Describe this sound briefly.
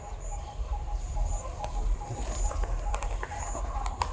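Outdoor ambience.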